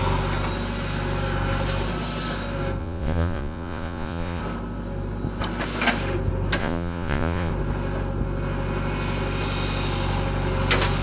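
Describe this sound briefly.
JCB 3DX backhoe loader's diesel engine running steadily while the backhoe digs.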